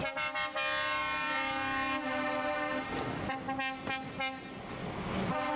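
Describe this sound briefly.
Heavy trucks' air horns sounding a chord.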